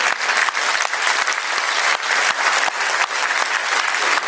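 Audience applauding: a steady wash of many hands clapping in a hall.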